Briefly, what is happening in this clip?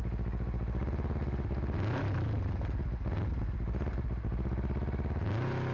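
Kawasaki Ninja 250 FI parallel-twin engine idling through a Yoshimura carbon-fibre slip-on exhaust.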